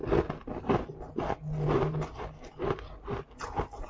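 Close-miked biting and chewing of a frozen ice block, an irregular run of crunches and scrapes several times a second.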